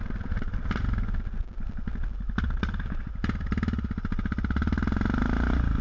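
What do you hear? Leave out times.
Yamaha XT660X's 660 cc single-cylinder engine running through aftermarket Leo Vince exhausts as the bike is ridden.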